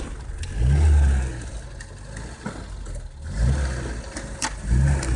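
A Lada 2107's engine revving up three times in short surges while the car works along a rutted muddy track, with a few knocks between the surges.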